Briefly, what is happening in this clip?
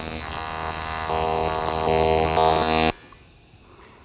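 AC TIG welding arc on aluminum, the welder set to pulse, buzzing with a steady hum and hiss.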